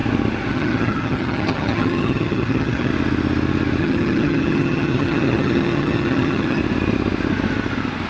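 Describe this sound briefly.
Triumph Scrambler 1200 XC's parallel-twin engine under way, heard from the rider's seat. Its pitch climbs as it pulls and drops back several times as the rider changes gear or eases off.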